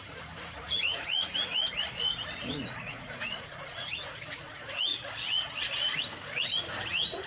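Guinea pigs wheeking: many short, rising squeaks repeated in quick runs.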